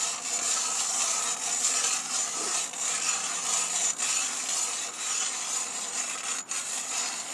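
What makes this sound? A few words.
ice auger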